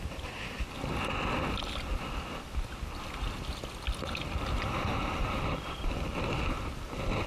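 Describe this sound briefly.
Handling noise on a body-worn camera: clothing and dry grass rustling and rubbing against it as the wearer shifts and gets up, over a constant low rumble, with a few faint clicks.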